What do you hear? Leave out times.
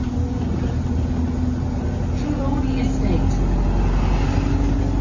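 Diesel engine of a single-deck bus heard from inside the passenger saloon as it drives along, its pitch rising and dropping back in steps several times as it speeds up and changes gear. A few brief knocks or rattles are heard along the way.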